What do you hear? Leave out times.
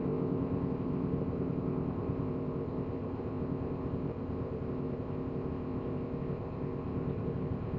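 Diamond DA40 single-engine propeller plane in flight, its engine and propeller making a loud, steady drone inside the cabin.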